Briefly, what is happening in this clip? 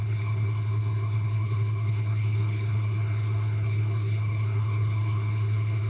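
CNC milling machine running while it machines a logo into the top of a metal part: a loud, steady hum with a strong low tone and several higher steady tones.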